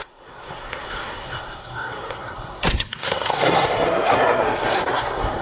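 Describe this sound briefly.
Small birds chirping.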